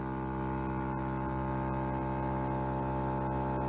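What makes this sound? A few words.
air compressor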